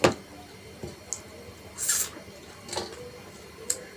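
Close-miked eating sounds from eating with the fingers: a few sharp clicks and mouth smacks, the loudest just after the start, and a short hissy slurp about two seconds in.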